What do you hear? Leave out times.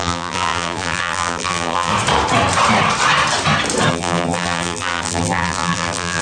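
Dogs play-fighting, with short vocalizations, scuffling bodies and claws clicking and scrabbling on a smooth concrete floor.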